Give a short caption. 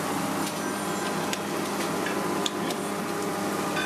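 Steaks sizzling on a hot griddle and grill: a steady hiss over a steady hum.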